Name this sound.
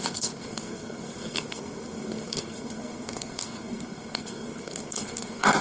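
pencil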